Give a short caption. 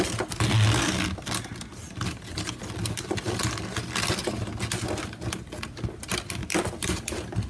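Plastic strapping band clicking, rubbing and snapping as strips are threaded and pulled through a tight hand weave.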